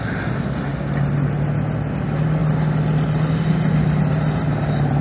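Pickup truck engine running as the truck drives through wet mud, a steady drone that grows a little louder about one and a half seconds in and eases off near the end.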